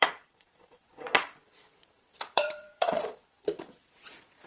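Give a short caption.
Whole roasted spices tipped into a stainless steel mixer-grinder jar and the lid fitted, a few light knocks and clinks, one with a short metallic ring.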